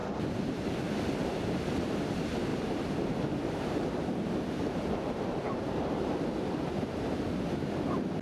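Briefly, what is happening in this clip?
Rough North Sea surf breaking and washing in between wooden pile groynes, a steady rush of water.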